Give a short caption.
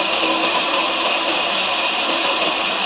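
Sawmill machinery running steadily: a constant high whirring hiss with faint steady hum tones underneath, holding an even level with no breaks or changes in pitch.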